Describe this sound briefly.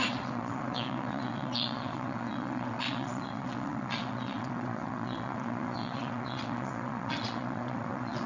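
Sparrows chirping in short, scattered chirps.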